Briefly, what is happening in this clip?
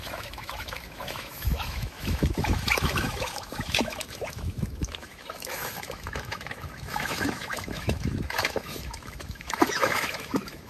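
Water splashing and sloshing in a small pool as two otters swim and play-wrestle, with irregular splashes throughout.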